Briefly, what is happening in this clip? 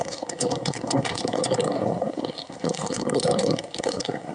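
Aluminum foil tape being handled, torn and pressed down by hand, crinkling and crackling irregularly, over a faint steady hum.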